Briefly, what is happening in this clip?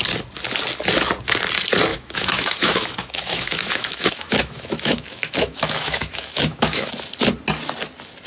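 Thick slime being squeezed, pulled and poked by hand, giving rapid sticky crackles and pops of trapped air, in busy runs broken by a couple of short pauses.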